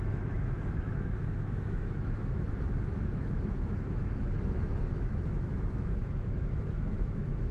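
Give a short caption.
A car driving, heard as a steady engine and road-noise drone.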